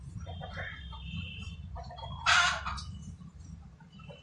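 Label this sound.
bird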